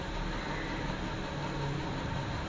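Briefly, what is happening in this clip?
Steady hiss of microphone and room noise with a faint hum, unchanging throughout, with no distinct events.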